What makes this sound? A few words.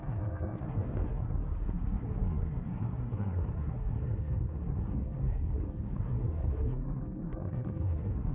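wind noise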